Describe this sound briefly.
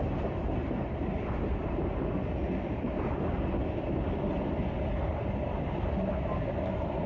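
Passenger train coaches running along the track at speed, heard from an open coach door: a steady noise of wheels on rails.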